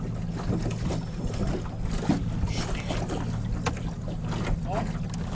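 Small tiller-steered outboard motor running steadily at trolling speed, a low even drone, with wind on the microphone.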